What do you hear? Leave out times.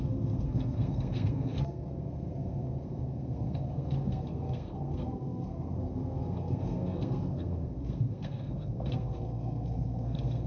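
Car engine and road noise heard from inside the cabin while driving, the engine's pitch slowly rising and falling as the car speeds up and slows.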